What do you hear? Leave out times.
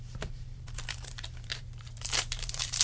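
Foil trading-card pack wrapper being torn open and crinkled by hand.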